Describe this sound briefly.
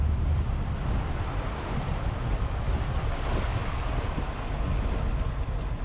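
A small ferry tug's engine running with a steady low drone as it tows the car ferry float.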